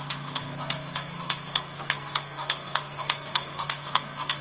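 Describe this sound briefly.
Single-bucket milking machine at work.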